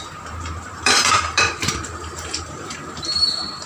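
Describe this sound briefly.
A spatula stirring paneer cubes into a thick curry in a kadai, clinking and scraping against the pan in a few short clatters.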